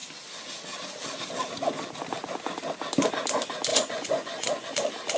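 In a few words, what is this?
marker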